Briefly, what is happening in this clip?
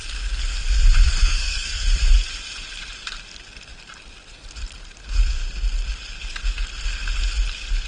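Loose scree crunching and sliding underfoot in long rushing spells as a hiker descends a scree gully, with wind buffeting the microphone.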